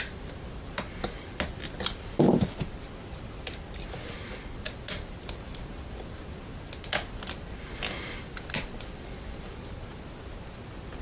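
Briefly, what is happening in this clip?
Hook pick and tension wrench clicking and scraping inside the keyway of a solid brass American Series 5560 padlock as its pin tumblers, which have serrated driver pins, are picked.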